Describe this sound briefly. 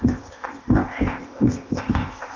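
Marker pen writing on a whiteboard: a quick series of short strokes and taps as words are written.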